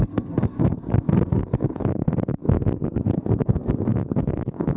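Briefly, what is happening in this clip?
Bicycle rolling fast down a rough dirt and gravel road: a continual rattle and knocking from the bike and its mounted action camera jolting over the ruts and stones, over a rumble of tyres on gravel.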